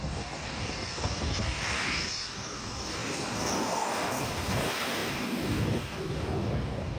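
F/A-18 fighter jet's twin engines running loud as it comes in to land on an aircraft carrier's flight deck, with a high wavering turbine whine over the roar that fades out about halfway through.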